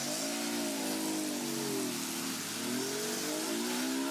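Off-road 4x4's engine revving hard, its pitch rising and falling in waves as the spinning wheels churn through a deep mud hole, over a steady hiss of mud and water being sprayed.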